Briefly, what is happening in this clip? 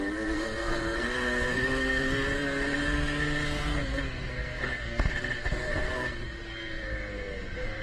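1984 Yamaha IT200's single-cylinder two-stroke engine being ridden hard, its pitch rising and falling over and over as the rider opens and closes the throttle through the gears.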